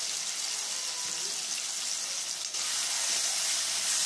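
Onions, tomatoes and spices steadily sizzling in hot oil in a kadai; in the last second or so a metal slotted spatula stirs the masala and the frying grows a little louder.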